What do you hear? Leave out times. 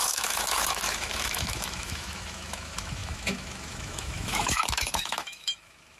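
Car tyre crushing objects on pavement, over a low engine hum: crackling and crunching of hard plastic.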